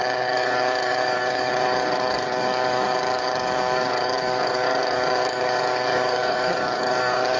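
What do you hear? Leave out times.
Small two-stroke petrol engines of large-scale Baja RC buggies running together in a steady high buzz.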